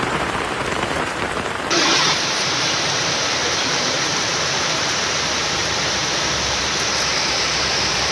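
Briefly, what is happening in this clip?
Heavy rain pouring steadily onto a road and parked cars, a continuous hiss.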